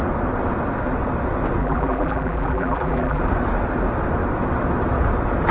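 Steady road and engine noise of a car driving, heard from inside the cabin.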